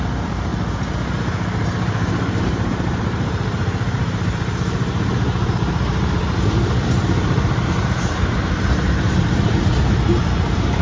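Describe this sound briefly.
Pioneer Valley Railroad diesel locomotive running as it comes up and passes, with thin high wheel squeals over its engine drone.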